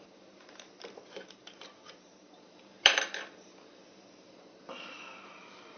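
Glass liquor bottle and tumbler handled on a wooden side table: a run of light clicks, then one sharp, loud glassy clink about three seconds in, and a softer ringing clink near five seconds as the bottle is tipped toward the glass.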